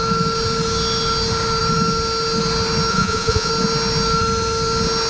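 Datron M8Cube CNC mill's high-speed spindle turning an end mill at about 27,000 RPM on a finishing pass in aluminum. It makes a steady, high-pitched whine with a rougher, fluttering cutting noise underneath.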